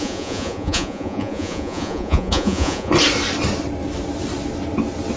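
A woven rag rug dragged across a tile floor and bumping the bottom of a wooden door as a cat's paw pulls it through the gap underneath: a few scrapes and knocks, the loudest about three seconds in, over a steady low hum.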